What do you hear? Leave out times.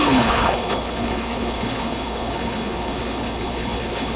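Star SR-32J CNC Swiss-type lathe spindle running at a steady speed with a high whine.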